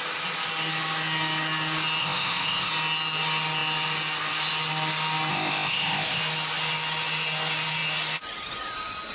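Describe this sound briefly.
Angle grinder just up to speed, running with a steady whine as its disc grinds paint and rust off a metal panel edge.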